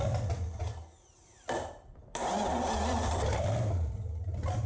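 Rebuilt Chevy 305 small-block V8 firing up on the starter in two short goes: it runs loud, dies away about a second in, then catches again for about two and a half seconds before cutting out near the end.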